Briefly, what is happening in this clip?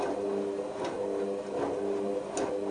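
Hoover Optima OPH714D washing machine's drum motor humming steadily as it tumbles a small wet load in the main wash, with light ticks and knocks from the turning drum and laundry.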